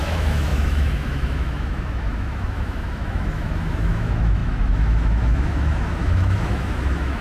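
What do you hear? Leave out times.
Road traffic: a steady low rumble of passing cars.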